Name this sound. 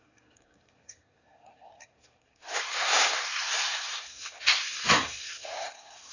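rustling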